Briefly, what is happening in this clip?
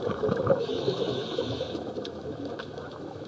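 Scuba diver breathing through a regulator, heard underwater.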